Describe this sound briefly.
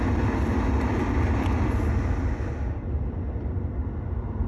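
Ford Maverick's heater blower fan running at full, a steady rush of air over the low rumble of the idling engine.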